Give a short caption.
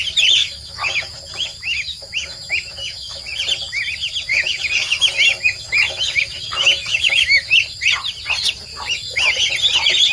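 A brood of ducklings peeping, many short high peeps overlapping in a dense, continuous chorus.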